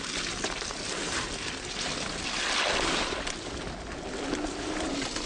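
Mountain bike rolling and sliding down a muddy trail: tyres slithering through wet mud with small rattling clicks from the bike, and a louder sliding hiss about two and a half seconds in.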